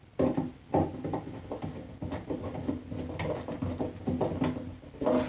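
Hand screwdriver driving a screw through a metal hinge plate into a wooden box: a run of light, irregular clicks, then two louder knocks near the end.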